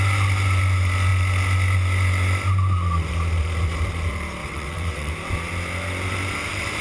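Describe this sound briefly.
Racing kart's engine heard from on board the kart at racing speed, its revs dropping and climbing again several times through the corners, with a steady high whine and rushing air noise over it.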